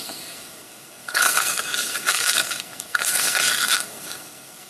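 Small candy sprinkles rattling and pouring in a plastic measuring scoop and cup as they are scooped and tipped into a cotton candy machine's spinner head. The sound comes in two bursts, each a second or so long.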